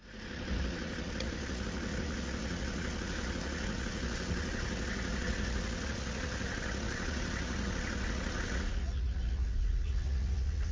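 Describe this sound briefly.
Vehicle engine heard from inside the cabin.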